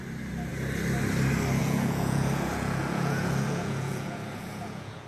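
Motorcycle engine passing by, growing louder about half a second in and fading away near the end.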